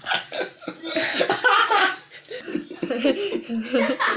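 A man laughing out loud, a hearty open-mouthed laugh.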